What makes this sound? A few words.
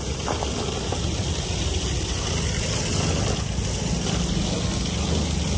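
water spray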